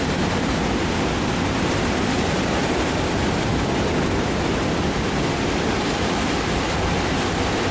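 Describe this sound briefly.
Hurricane storm surf breaking without pause.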